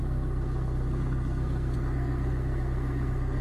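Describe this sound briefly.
Car engine idling steadily, heard from inside the stationary car's cabin.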